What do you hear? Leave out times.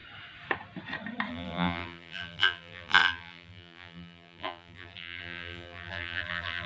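A few sharp plastic clicks and knocks as the citrus press's juice jug is lifted off.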